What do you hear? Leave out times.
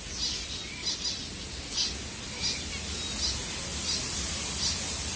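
A flock of zebra finches calling.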